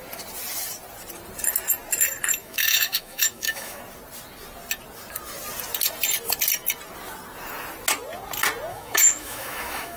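Small metal clicks and clinks from handling a stainless-steel valve assembly and its brass fittings, coming in scattered runs, then three sharper metal knocks close together about eight seconds in.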